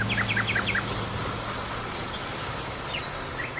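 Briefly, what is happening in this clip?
Crickets chirping in a steady rhythm with short bird chirps and trills mixed in, over a low steady hum.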